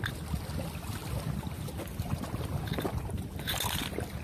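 Wind buffeting the microphone in a steady low rumble, with a small click just after the start and a short, louder scuffing noise about four seconds in.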